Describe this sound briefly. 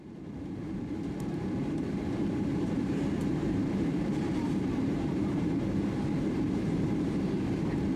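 Steady low cabin rumble inside a Boeing 737-800 taxiing, its CFM56-7B engines running.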